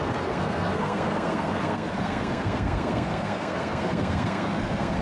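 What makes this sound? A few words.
stream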